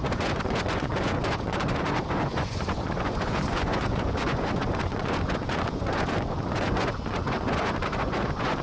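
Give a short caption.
Wind rushing and buffeting on the microphone of a moving motorcycle, steady throughout, with the vehicle's running noise underneath.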